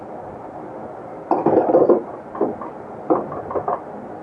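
Metal tools and parts clinking during motorcycle repair work: a short cluster of clatter about one and a half seconds in, then a few lighter single clicks.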